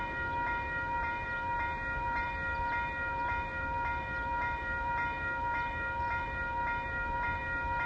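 Railway level crossing warning bell ringing at a steady beat of a little over two strokes a second, over a low rumble.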